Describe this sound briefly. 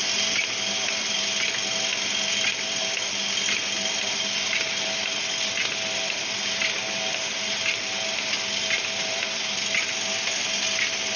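Ryobi 3302H two-colour sheet-fed offset printing press running at full speed, about 10,000 sheets an hour: a steady mechanical running noise with evenly repeated sharp clacks as the sheets are fed and delivered.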